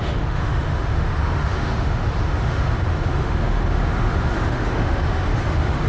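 Steady low outdoor rumble, wind on the microphone mixed with street noise, with a brief click just after the start.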